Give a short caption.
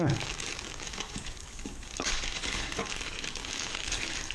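Plastic packaging crinkling and rustling as hands work small items out of a cardboard box.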